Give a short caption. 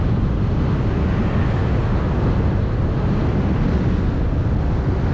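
Steady low rumble of a vehicle driving along a paved street, with wind buffeting the microphone and a few faint swells from passing traffic.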